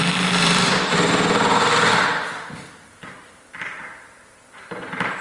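Cordless drill-driver driving MDF screws into a chipboard drawer base. The motor buzzes steadily for about two seconds and fades out, a few short knocks follow, and the driver starts up again near the end.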